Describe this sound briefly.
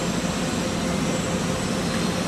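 Electric commuter train rolling slowly toward the listener: a steady hum and rumble.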